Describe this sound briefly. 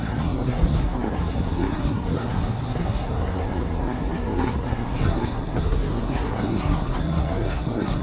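Crickets chirping in a steady, high, finely pulsing trill, over a constant low background rumble.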